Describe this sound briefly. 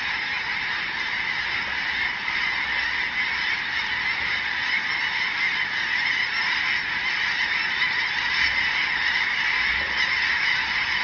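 A huge flock of snow geese calling overhead.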